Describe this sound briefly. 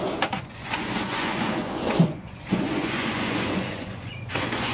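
Hands mixing instant white rice with ketchup, flavouring powder and salt in a plastic bucket: a steady wet rustling and scraping of grains churned against the bucket.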